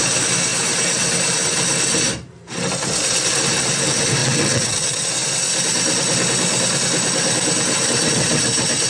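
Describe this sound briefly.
Wood lathe spinning a river birch bowl blank while a bowl gouge cuts into it: a steady hiss of cutting over the motor's steady high whine.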